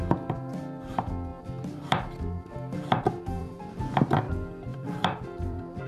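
Knife slicing a peeled potato on a wooden cutting board, the blade knocking sharply on the board about once a second, a few strokes in quick pairs.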